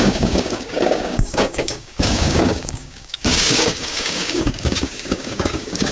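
Cardboard boxes and plastic packaging handled on a table: irregular knocks and clicks with rustling, and a longer rustle a little past halfway.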